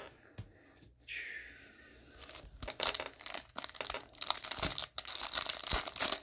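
A foil-wrapped Panini Prizm trading-card pack being torn open by hand. The wrapper crackles and crinkles densely, starting about two and a half seconds in, after a quieter stretch of soft handling.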